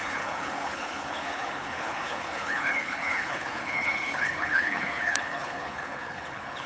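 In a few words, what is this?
bird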